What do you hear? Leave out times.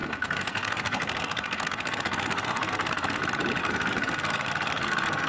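The single-cylinder diesel engine of a two-wheel walking tractor runs under load as it hauls a loaded trailer through mud.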